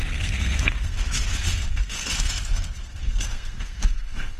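Onboard sound of a steel roller coaster train running along its track: a heavy steady rumble from wind buffeting the microphone and the wheels on the rails, under a rushing hiss, with several sharp clacks in the second half.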